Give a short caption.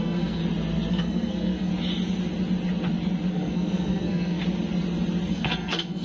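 JCB 3DX backhoe loader's diesel engine running steadily under load while it digs and swings earth into a tractor trolley, with a few short knocks.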